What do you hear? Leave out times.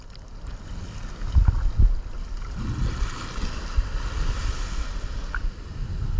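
Rough surf churning over a shallow lava reef, whitewater splashing and gurgling around a camera held at the waterline, with louder surges now and then.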